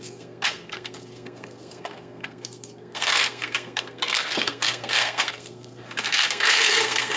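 Quarters clinking and jingling as they are handled and shaken about, with scattered single clinks at first and then two denser bursts: one about two and a half seconds in and one near the end.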